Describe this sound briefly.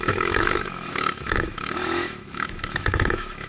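Off-road motorcycle engine running at low revs and rising and falling with the throttle while the bike climbs a rocky trail, with frequent sharp knocks and clatter from rocks and the bike's suspension.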